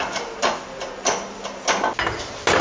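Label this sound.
hammer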